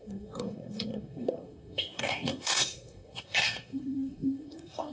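A few short, sharp metallic clicks and snips from small metal instruments being handled, the loudest two in the middle, over a low steady hum.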